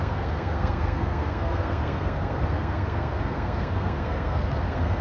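Steady low hum of idling engines under an even wash of outdoor noise.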